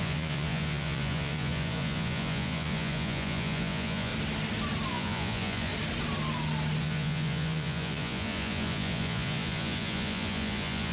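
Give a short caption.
Paper machine running at production speed, about 810 m/min making 80 gsm paper: a loud, steady mill drone of hissing noise over a constant low hum.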